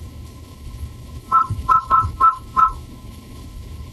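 Embroidery machine touchscreen beeping as its size-adjust arrow keys are pressed, one beep per press: a single short beep, then a run of five quick beeps about one and a half seconds in.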